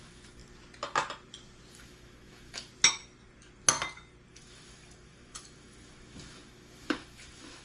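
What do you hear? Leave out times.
Chopsticks and a spoon clinking and tapping against ceramic and wooden bowls during a meal: a dozen or so short, irregular clinks over a faint steady hum.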